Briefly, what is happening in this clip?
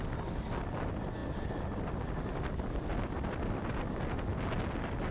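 Wind buffeting the microphone held out of a moving Mumbai suburban local train, over the train's running noise on the rails, with a few faint clicks.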